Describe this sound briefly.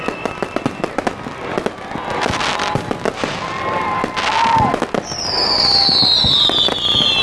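Aerial fireworks display.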